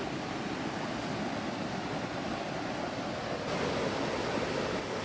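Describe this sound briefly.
Water pouring over a lake spillway's rock ledge in a small waterfall.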